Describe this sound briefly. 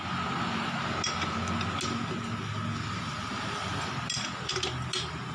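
Sharp metallic clinks of a ring spanner on the crankshaft pulley bolt as a Mitsubishi 4D56 engine is turned over by hand.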